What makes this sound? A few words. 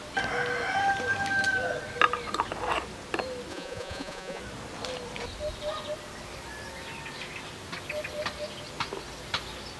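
rooster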